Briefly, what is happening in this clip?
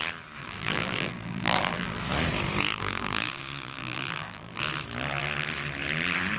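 Motocross dirt bike engines revving hard and backing off as the bikes jump and corner, pitch sliding up and down with each throttle change, one bike after another, with short dips where the sound cuts between clips.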